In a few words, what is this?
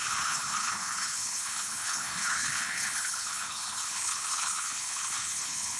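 dental drill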